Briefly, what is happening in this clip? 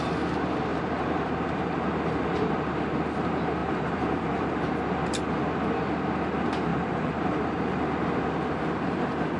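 Steady jet engine and airflow noise heard inside the cabin of an Airbus A320 in flight, even and unchanging, with a few faint clicks.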